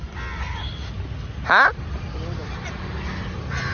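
Crows cawing faintly in the background, once about half a second in and again near the end. A short spoken "haan" cuts in just before two seconds.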